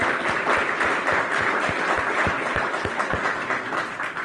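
Audience applauding, a dense patter of many hands, with one nearby pair of hands clapping louder at about three claps a second. The close clapping stops a little past halfway, and the applause dies away near the end.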